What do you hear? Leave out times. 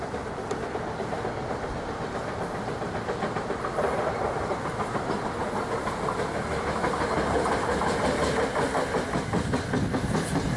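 NJ Transit electric push-pull commuter train passing at speed: the rumble and rush of the coaches build up.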